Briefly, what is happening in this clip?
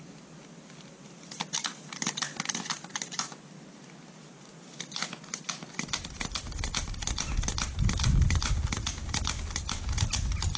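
Hand tyre pump worked in quick, steady strokes, inflating a 36-inch unicycle tyre: a rapid, even run of clicks.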